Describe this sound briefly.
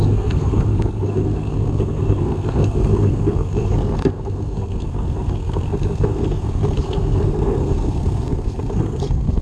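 Steady wind rushing over the microphone of a camera mounted on a moving bicycle, heavy and low, with faint scattered ticks.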